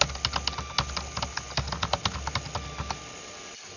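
Rapid, irregular keyboard-typing clicks, several a second, over a faint low hum, stopping about three seconds in.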